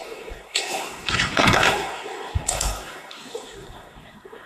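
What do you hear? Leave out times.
Computer keyboard and mouse clicks: scattered single clicks.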